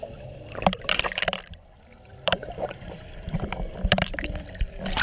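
Pool water splashing and gurgling against a camera at the water's surface. Several splashing bursts come and go over a dull underwater rumble, the longest about a second in.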